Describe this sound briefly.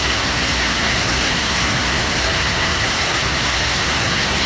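Heavy rain falling steadily, an even hiss.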